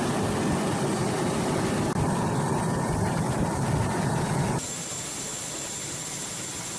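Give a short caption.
Super Puma helicopter's rotor and turbine engines running steadily and loud, heard through the open cabin door.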